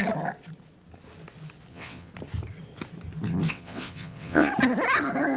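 Small Yorkshire terrier growling in three short bouts, the longest near the end, with scattered clicks between them.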